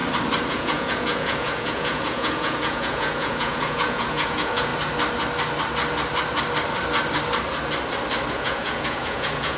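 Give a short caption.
Littleford FM130D stainless steel plow mixer running steadily, with its mixer plows and chopper blade both turning through sugar, a constant mechanical run with a hiss over a low hum.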